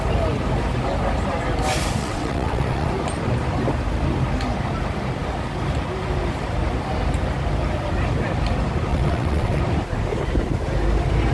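Diesel engine of an open-top double-decker tour bus running while the bus stands, heard from the open upper deck with street noise. A brief hiss comes about one and a half seconds in, and the engine grows louder near the end as the bus moves off.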